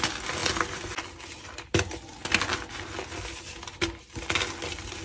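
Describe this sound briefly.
Hands squeezing and crushing homemade plain gym chalk blocks into powder: an irregular run of crisp snaps and crunches with soft powdery crumbling in between.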